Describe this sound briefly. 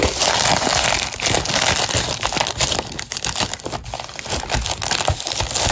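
Plastic shrink-wrap being torn and peeled off a cardboard trading-card hobby box, crinkling with many sharp snaps.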